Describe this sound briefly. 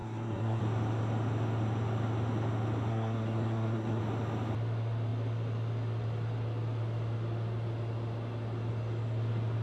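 Steady drone of parked-aircraft and cargo-loading machinery on a C-17 flightline, with a low hum underneath.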